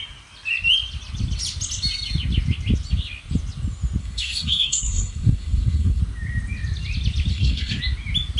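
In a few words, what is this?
songbird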